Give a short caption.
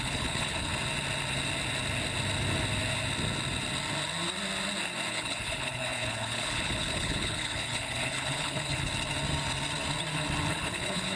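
Quadcopter's four electric motors and propellers whirring, heard from on board, with the pitch shifting as motor speeds change.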